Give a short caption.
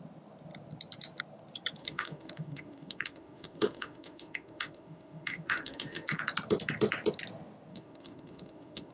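Typing on a computer keyboard: runs of quick key clicks in bursts, broken by short pauses.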